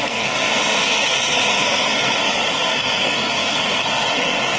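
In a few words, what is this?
firework fountain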